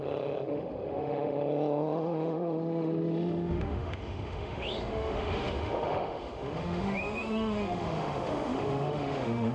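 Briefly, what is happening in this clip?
Group A Lancia Delta rally car engines, turbocharged four-cylinders, driven hard on gravel.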